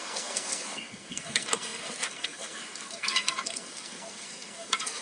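Soaked chana dal being ground by hand in a stone aattukal: the stone pestle turning in the stone basin, scraping and crunching through the coarse dal with many irregular clicks.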